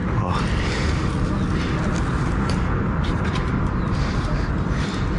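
Steady wind noise rumbling on the microphone, with a few faint ticks.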